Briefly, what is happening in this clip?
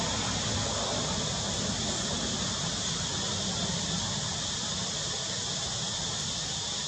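Steady outdoor background ambience: a constant high-pitched drone over a low rumble, without change and with no monkey calls.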